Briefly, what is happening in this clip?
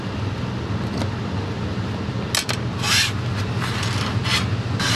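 Steady hiss of a portable butane gas burner heating a copper ladle.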